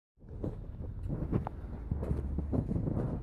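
Irregular knocks, clicks and rustling of handling noise as the recording phone is moved about, with a low rumble partway through and a sharper knock near the end.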